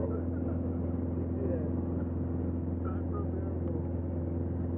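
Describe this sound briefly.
Light aircraft's engine and propeller droning steadily, heard inside the cabin.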